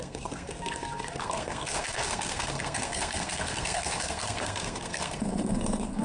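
Wire balloon whisk beating egg whites in a glass bowl: rapid, even clicking of the wires against the glass, loudest through the middle, as the whites are whipped to a thick foam.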